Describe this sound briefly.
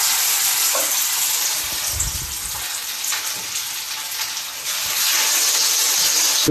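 Marinated chicken pieces deep-frying in hot oil in a kadai.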